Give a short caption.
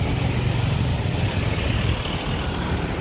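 Diesel truck engine running with road traffic passing, a steady low rumble.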